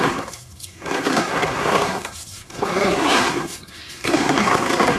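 A bonsai pot is being turned on its stand in a series of short pushes. Each push makes a grating scrape about a second long, with brief pauses between.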